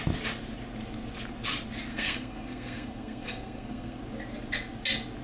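Dwarf hamster nibbling broccoli: faint, scattered clicks of chewing, about half a dozen over a few seconds, with a soft thump just after the start, over a steady low hum.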